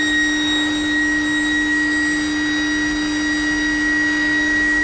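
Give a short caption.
Billet induction heating furnace running: a steady low electrical hum with a high-pitched whine above it that creeps slightly higher in pitch.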